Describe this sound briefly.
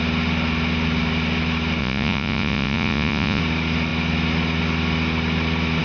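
Cessna 172 engine and propeller droning steadily in flight, with rushing air, heard from the wing.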